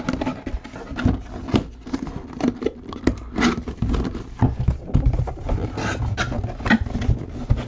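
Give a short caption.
Cardboard diorama wall panels being handled, folded and slotted together by hand: an irregular run of scrapes, taps and rustles.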